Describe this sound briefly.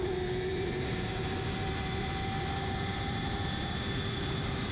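Suzuki GSX-R 1000's inline-four engine at high revs on track, the pitch held high.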